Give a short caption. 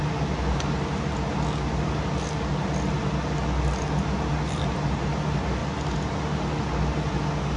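Steady low machine hum, with a few faint light clicks from gloved hands fitting a timing belt around its tensioner pulley.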